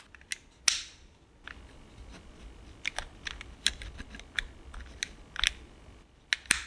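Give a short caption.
Stationery being handled.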